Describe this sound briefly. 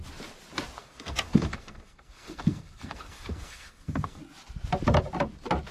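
Heavy rustling and bumping close to the microphone.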